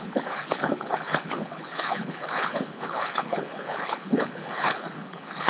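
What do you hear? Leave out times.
Horse pawing at a muddy puddle with a front hoof, splashing water and mud in irregular strokes.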